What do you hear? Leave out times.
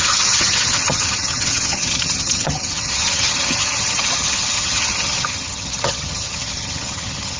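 A beef steak with onion and leek pieces sizzling as it fries in a cast-iron skillet over a gas camp stove.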